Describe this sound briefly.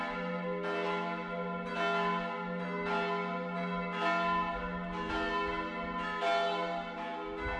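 Church bells pealing.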